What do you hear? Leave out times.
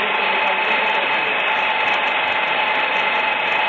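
A loud, steady whir like a small motor running, with two steady tones running through it and no change in level.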